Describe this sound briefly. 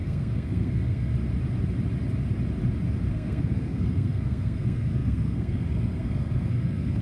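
Steady low rumble of a Boeing 737-800's CFM56-7B engines and rushing airflow heard inside the passenger cabin during the descent on approach.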